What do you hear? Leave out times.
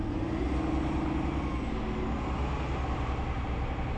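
Side-load garbage truck's engine running.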